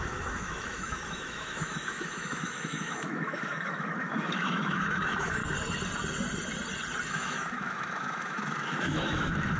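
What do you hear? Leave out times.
A diver breathing underwater through a compressor-fed hookah regulator.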